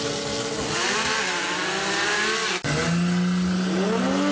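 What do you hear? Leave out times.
Race-car engines revving hard, rising and falling in pitch again and again, as a 2JZ inline-six-swapped Nissan 240SX spins its rear tyres in a burnout.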